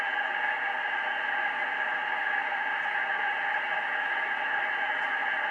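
Amateur radio receiver's speaker hissing with steady band noise and static, no voice or signal standing out above it.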